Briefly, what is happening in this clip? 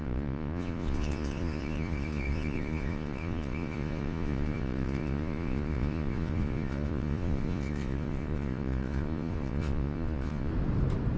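Spinning reel being cranked to haul up a crab snare loaded with Dungeness crabs.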